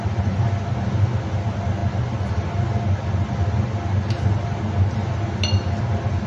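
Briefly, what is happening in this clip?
A steady low mechanical hum runs throughout.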